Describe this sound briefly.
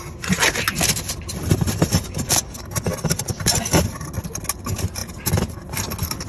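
Irregular clicks, clinks and scrapes of hands handling the metal frame and ceramic insulators of an electric furnace heat kit's element rack.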